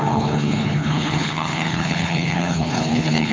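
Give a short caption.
Small supermotard motorcycles lapping a track, several engines at once, revving up and down through the corners and gear changes as they pass.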